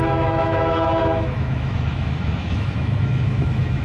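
Locomotive air horn sounding a chord of several notes that cuts off about one and a half seconds in, over the steady low rumble of a passing train.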